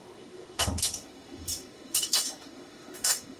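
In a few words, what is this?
dishes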